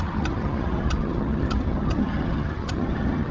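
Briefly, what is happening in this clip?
Bicycle riding: steady rolling and wind rumble.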